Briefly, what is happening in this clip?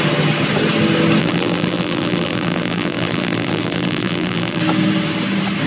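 An engine running steadily at idle.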